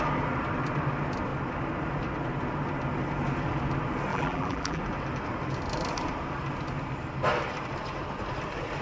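Driving noise of a car as picked up by its dashcam: a steady low engine hum under a constant hiss of tyre and road noise. There is one short, louder noise about three-quarters of the way through.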